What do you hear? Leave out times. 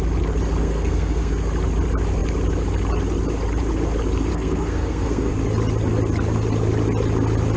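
Watersnake T24 electric trolling motor running steadily, a low hum over water washing past the kayak's hull.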